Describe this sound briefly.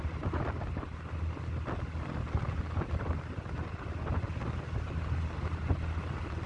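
Passenger train running along the line, heard from an open carriage window: continuous rumble and clatter of wheels on the rails, with wind buffeting the microphone.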